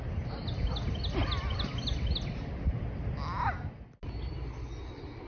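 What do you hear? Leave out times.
Wind on the microphone with bird calls, among them a quick run of repeated high chirps.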